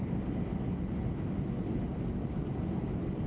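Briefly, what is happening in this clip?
Interior cabin noise of an E3-series Shinkansen car running at speed: a steady, unbroken low rumble of wheels and track.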